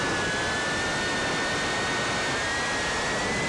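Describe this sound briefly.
Tiny FPV whoop drone's motors and propellers whining loudly: several close high tones that rise and fall together with the throttle.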